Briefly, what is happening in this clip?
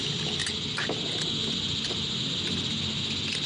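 Light metallic clicks and taps, a few scattered short ones, as small stainless-steel camping stove parts, a cone-shaped reflector and a wire pot stand, are handled and fitted together. Under them runs a steady high-pitched background drone.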